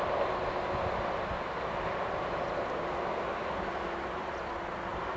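Steady rumble of a passenger train moving away down the line, slowly fading, mixed with road traffic on the overpass.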